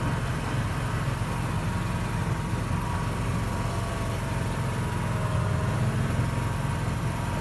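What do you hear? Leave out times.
Engine of a miniature-railway 2-6-2 petrol-hydraulic locomotive running steadily under way, heard from inside its cab.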